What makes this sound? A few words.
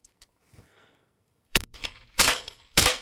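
suppressed pistol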